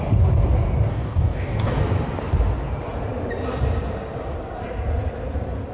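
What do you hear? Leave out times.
Ball game in play.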